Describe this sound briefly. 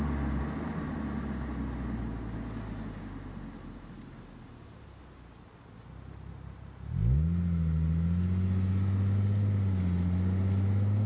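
Exhaust note of a 2006 Lexus IS250's 2.5-litre V6 through a Greddy SE catback exhaust, heard right at the tailpipe while driving. The note fades as the car coasts.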